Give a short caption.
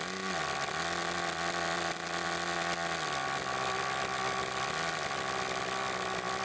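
O.S. 46 AX two-stroke model-airplane glow engine, fitted with a muffler, running at idle.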